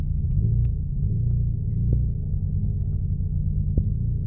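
Low, steady rumble of a 4x4 crawling over a rocky dirt track, heard inside the cabin, with a few sharp knocks and rattles. The loudest knock comes about four seconds in.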